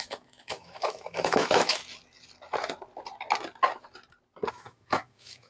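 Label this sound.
card pack wrapper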